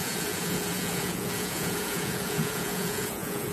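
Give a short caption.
Grizzly 17-inch bandsaw (G0513X2BF) with a 1-inch bimetal blade ripping through a spalted box elder log.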